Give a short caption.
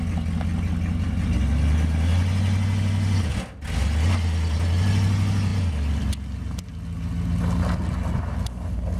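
1980 Dodge D150 pickup's small-block V8 running as the truck drives off, its note rising and falling several times as it is revved.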